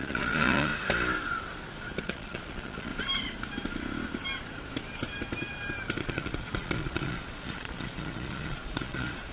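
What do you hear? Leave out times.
Trials motorcycle engines blipping and revving unevenly as the bikes pick their way down a muddy bank.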